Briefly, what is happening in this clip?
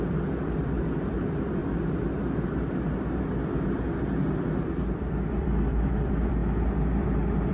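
Steady airliner cabin noise at cruise: an even rumble and rushing hiss of engines and airflow heard from a window seat.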